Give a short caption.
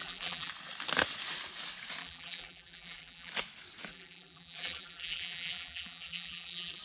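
Dry leaf litter and undergrowth rustling and crunching as a person moves and handles the plants, with a few sharp snaps.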